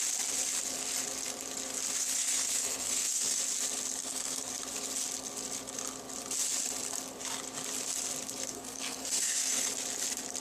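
Knife filleting a trout on a wooden cutting board, cutting along the fish, with a plastic bag worn over the holding hand crinkling. It comes as several short hissy scraping bursts.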